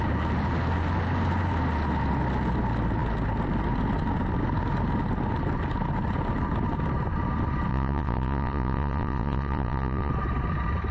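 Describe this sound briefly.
Quarter midget race car's single-cylinder Briggs & Stratton Animal engine running steadily at speed, heard from on board the car, its pitch wavering slightly.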